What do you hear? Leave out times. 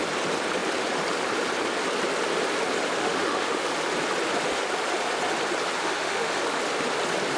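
Steady, loud rush of fast-flowing floodwater.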